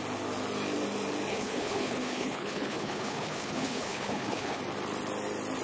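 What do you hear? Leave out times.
Bolens walk-behind mulching mower with a Briggs & Stratton engine, running steadily at cutting speed while being pushed through grass.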